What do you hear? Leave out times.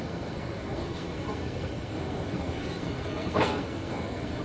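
Steady low rumble of shop background noise.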